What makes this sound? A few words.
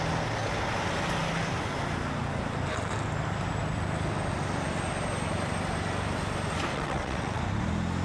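tow truck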